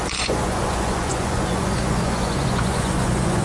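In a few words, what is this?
camera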